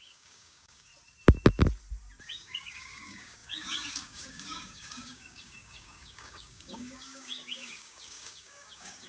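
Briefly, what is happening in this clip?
Chickens clucking.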